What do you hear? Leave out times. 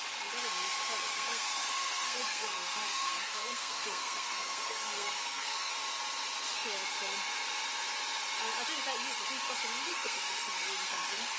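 Handheld hair dryer running steadily, a constant rush of air with a steady whine through it, blowing over wet watercolour paper to dry the paint.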